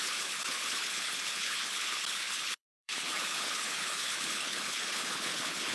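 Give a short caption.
Heavy downpour during a thunderstorm, a steady hiss of rain with no thunder, broken several times by sudden brief dropouts to silence.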